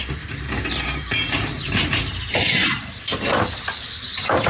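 Irregular knocks, clinks and a scrape of metal and wood at a wood-fired stove as it is tended, over a low rumble.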